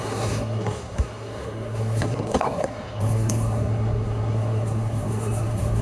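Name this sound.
handling noise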